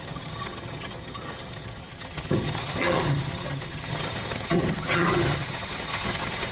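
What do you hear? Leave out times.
Beef burger patties and plantains sizzling on an open-flame fire-pit grill, a steady hiss, with a metal spatula scraping and clinking against the grill plate and grate several times as the patties are flipped.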